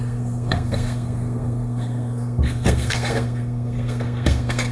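Razor blade scraping old gasket remnants off a metal carburetor heat shield: a few faint short scrapes, clustered a little past the middle, over a low steady hum.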